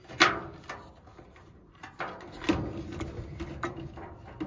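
Handling noise from a plastic Nest power connector and its wires being turned over by hand: a sharp click about half a second in, then softer clicks and rustling. A steady hum comes in about halfway through.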